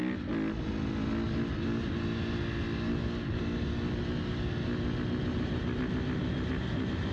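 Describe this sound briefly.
2018 Husqvarna FC350's single-cylinder four-stroke engine held at high revs through a wheelie.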